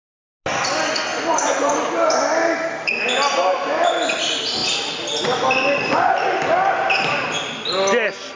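Basketball game sounds in a gymnasium: the ball bouncing on the hardwood court under a dense, echoing din of players' and spectators' voices, with a few short squeals near the end. The sound cuts out completely for about a second near the start.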